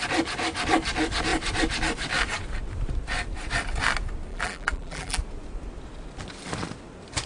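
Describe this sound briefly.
Hand saw cutting through a dead log in quick, even back-and-forth strokes.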